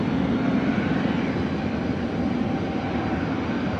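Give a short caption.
Twin-engine widebody jet airliner landing.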